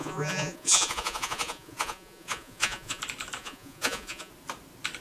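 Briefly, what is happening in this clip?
Typing on a computer keyboard: irregular quick keystroke clicks, coming in short runs with small pauses.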